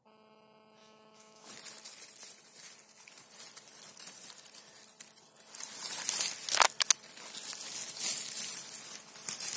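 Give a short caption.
Rustling and crackling of dry pine needles and twigs on the forest floor as they are brushed through.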